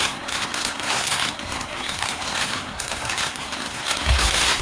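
Small plastic zip-lock bags of diamond-painting drills crinkling and rustling as they are handled and gathered into a bundle, with a few dull low thuds near the end.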